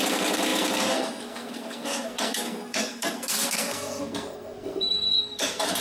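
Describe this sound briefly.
Barudan multi-needle embroidery machine sewing a logo onto a cap, its needle running fast and steady.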